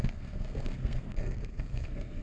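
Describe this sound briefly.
Mountain bike (2016 Specialized Enduro Expert Carbon, tubeless tyres) rolling fast down a dry dirt singletrack: a steady rumble of tyres on dirt and wind on the microphone, with scattered small clicks and rattles as it passes over rocks and roots.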